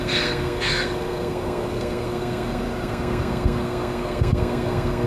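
Steady mechanical hum holding a few even tones, with a few short hissy bursts in the first second and a few dull low thumps later on.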